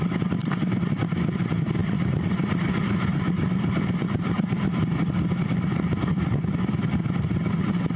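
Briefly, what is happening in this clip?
Steady rush of wind and road rumble on a bicycle-mounted camera's microphone while riding at speed on a paved trail.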